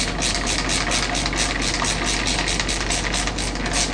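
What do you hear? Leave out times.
Hand screwdriver ratcheting while it drives the through-screws that clamp the two halves of a deadbolt together: a single knock early.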